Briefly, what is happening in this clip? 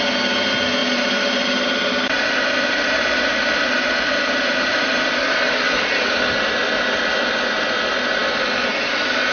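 Drilling and milling machine running with a steady motor-and-gear whine.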